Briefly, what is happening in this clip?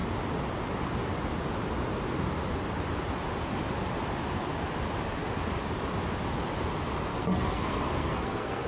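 Mountain stream rushing steadily over rocks.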